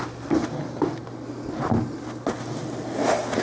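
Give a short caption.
Handling noise from canvas plimsolls being moved about and put on: irregular rustles, scrapes and light knocks, some sharper clicks scattered through.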